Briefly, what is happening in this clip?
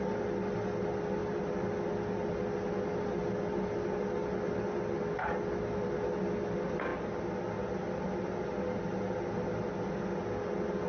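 Shop vacuum on the table saw's dust hose running with a steady hum. Scattered sharp knocks as wood strips and boards are set down on the saw table.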